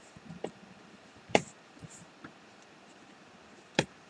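Four short, sharp clicks from a computer pointing device, the loudest about one and a half seconds in and the last near the end, over quiet room tone.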